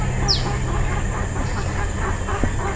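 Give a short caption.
Outdoor rural ambience: a steady high insect drone.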